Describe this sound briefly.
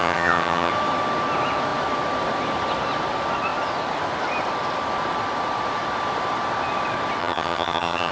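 Woodland ambience built as a soundscape: a steady hiss with a constant high held tone and a lower tone that slowly wavers up and down.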